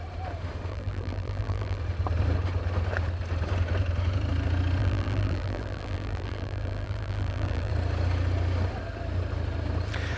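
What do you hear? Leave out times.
BMW R1200GS motorcycle's boxer-twin engine running at low speed on a rough dirt track. The engine note rises and falls with the throttle.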